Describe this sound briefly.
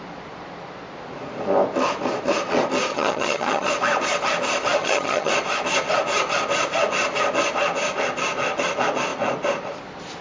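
Dovetail backsaw cutting dovetail tails freehand in a curly maple board.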